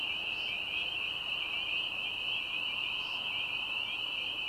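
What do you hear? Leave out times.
Spring peepers calling in a dense, unbroken chorus of high-pitched peeps that overlap into a steady shrill wall of sound.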